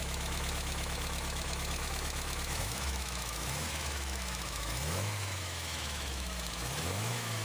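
1984 Mazda 626's FE four-cylinder engine running with the bonnet open, idling steadily, then revved up and let back down a few times in the second half. The owner says the tappets are out of adjustment.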